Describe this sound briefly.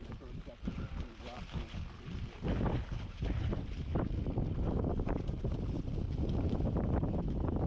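Wind rushing over the camera microphone while a mountain bike rolls fast downhill over loose rock and dry grass, with steady rumbling and rattling from the tyres and bike.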